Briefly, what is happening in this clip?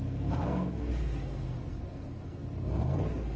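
A 6.2-litre L87 V8 through a GM cat-back performance exhaust on a GMC Sierra 1500, idling between repeated quick throttle blips.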